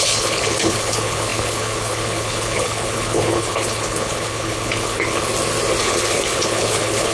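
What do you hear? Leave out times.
Flour-coated chicken drumsticks deep-frying in hot oil in a pot.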